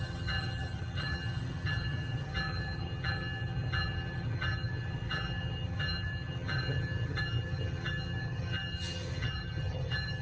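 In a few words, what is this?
diesel locomotive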